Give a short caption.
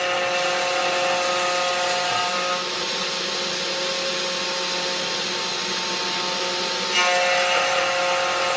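Desktop CNC router milling acrylic plastic with a 2.5 mm two-flute end mill: a steady motor whine over a rough cutting hiss.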